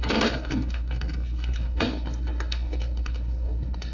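Scattered light clicks and taps of hands handling a multimeter, its test probes and resistor leads on a workbench, with a brief louder rustle near the start and a sharp click about two seconds in. A steady low hum runs underneath.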